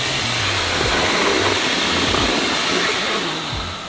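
MetroVac electric air pump blowing air through a hose into an air mattress, a loud steady rush with a high motor whine. Near the end the whine falls and the pump winds down as the portable power station running it overloads.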